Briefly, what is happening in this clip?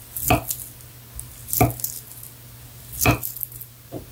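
Serrated knife cutting through a block of soft pink processed meat and knocking on a wooden cutting board.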